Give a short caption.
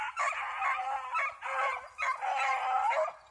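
Beagles baying on a rabbit's trail.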